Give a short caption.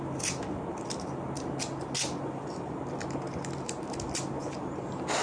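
Irregular small clicks and scrapes as an opened relay's contacts are worked and cleaned by hand, over a steady low hum.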